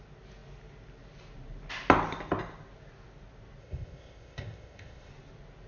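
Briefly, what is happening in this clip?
Ceramic tableware clinking as a bowl, spoon and plate are handled during a meal eaten by hand.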